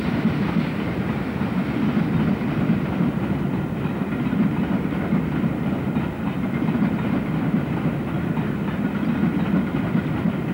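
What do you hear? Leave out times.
A Great Western Railway King-class steam locomotive working a passenger train past, its exhaust mixed with the train rolling over the track.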